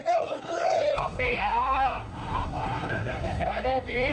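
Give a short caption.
A crowd of protesters chanting slogans together in repeated phrases.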